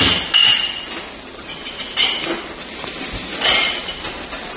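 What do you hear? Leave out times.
Light metallic clinks and knocks of a metal wok and bowl as handfuls of soaked rice vermicelli are moved into the wok. There are about five, spread out, and one rings briefly.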